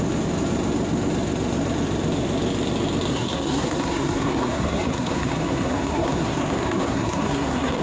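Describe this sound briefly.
Rice combine harvester's engine and machinery running steadily.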